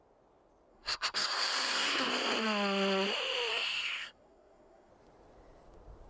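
Deer call imitating a whitetail buck's snort-wheeze: three quick sharp puffs, then a loud hissing rush of air about three seconds long with a brief falling tone partway through, cut off abruptly.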